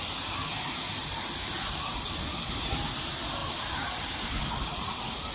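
Waterfall crashing into a pool at close range: a loud, steady hiss of falling and splashing water.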